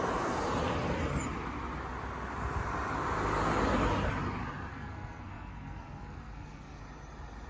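Cars passing close by on a town street: tyre and engine noise swells and fades twice, the second pass loudest about three and a half seconds in, then settles into quieter background traffic.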